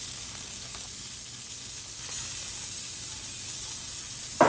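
Beef skewers sizzling steadily over a charcoal grill. A short, loud exclamation from the man comes near the end.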